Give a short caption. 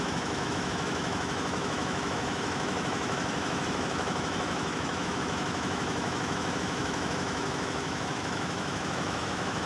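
Yanmar TF105R single-cylinder diesel engine running steadily, driving a belt-driven air compressor pump on a test run.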